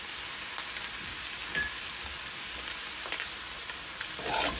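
A shrimp, egg and vegetable stir-fry sizzling in an aluminium kadai, a steady frying hiss. A metal spoon clicks lightly against the pan a few times, with a louder scrape about four and a half seconds in as it is stirred.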